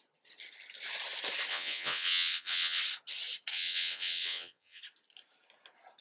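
A wadded paper towel rubbed firmly over paper freshly glued onto a notebook cover, a dry scratchy rubbing in strokes, loudest in about four strokes in the middle and fading to light rubbing near the end. It is the paper being smoothed down and the tacky glue pushed out to the edges so the paper sticks flat.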